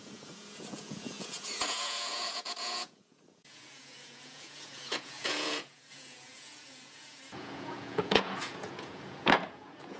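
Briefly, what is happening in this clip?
A cordless drill runs briefly, driving a screw into pine.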